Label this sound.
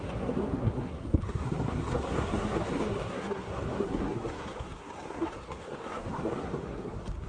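sea waves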